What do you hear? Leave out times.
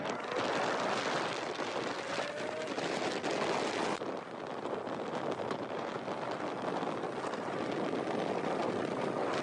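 Motorcycle engine running while riding, with wind noise over the microphone.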